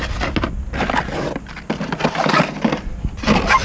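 Carded die-cast toy cars in plastic blister packs being handled and shuffled through on a display rack: scattered sharp plastic clicks and crinkles.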